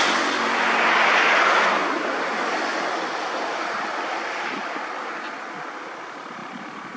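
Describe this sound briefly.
Road traffic going by one vehicle after another: engine and tyre noise rising and fading as each passes, several times.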